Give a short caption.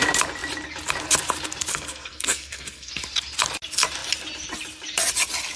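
Cleaver slicing red onion on a wooden chopping block.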